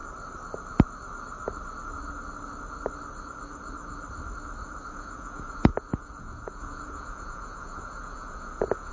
Soundscapes > Nature
Âm Thanh Đêm Sau Cơn Mưa - Night Sound After Rain
Night sound from bath room window after rain. Record use iPhone 7 Plus smart phone 2025.10.08 00:53
night, rain, environment, nature